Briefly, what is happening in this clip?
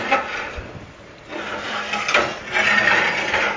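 Metal cookware scraping and clattering on a gas stove's iron burner grate as a griddle (tawa) and the daal pot are set down on it for dum. It comes in two bouts.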